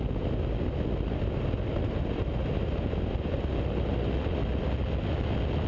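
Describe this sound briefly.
Mazda MX-5 Cup car's four-cylinder engine idling.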